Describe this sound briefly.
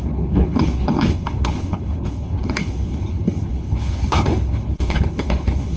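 Irregular small plastic clicks and knocks as a single wall switch and its plastic cover plate are handled, pressed and screwed into a surface-mounted switch box, over a steady low hum.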